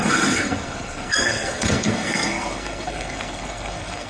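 Two sharp knocks about half a second apart over a faint steady hiss, with some light scraping just before them.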